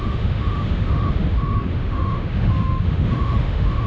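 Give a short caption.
Wind rushing over the microphone in flight.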